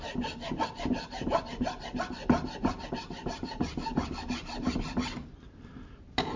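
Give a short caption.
Hand file rasping across the metal gasket flange of a Ferguson TO-20 water pump housing, dressing off a burr. The filing comes in long runs of quick back-and-forth strokes, with three short pauses.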